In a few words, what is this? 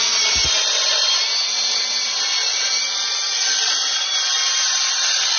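circular saw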